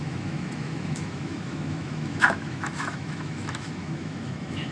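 Small plastic clicks and taps from handling a pH test kit: the reagent dropper bottle set down and the sample test tube capped and picked up to mix. One sharp click about two and a half seconds in is the loudest, followed by a few lighter ones, over a steady low hum.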